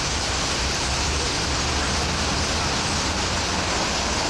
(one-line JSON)
{"title": "Rijeka, Croatia, Mrtvi Kanal Birds Fall - Immigration Birds", "date": "2012-10-20 18:30:00", "latitude": "45.33", "longitude": "14.45", "altitude": "2", "timezone": "Europe/Zagreb"}